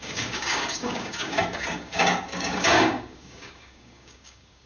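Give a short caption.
Plastic and metal clattering and scraping as a car's radiator and cooling-fan assembly is worked loose and lifted out of the engine bay.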